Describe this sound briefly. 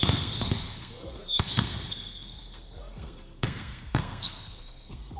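Basketballs being dribbled on a hardwood gym floor.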